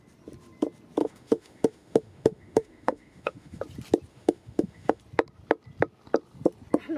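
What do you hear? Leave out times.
Wooden pestle pounding dried chillies and garlic in a wooden mortar.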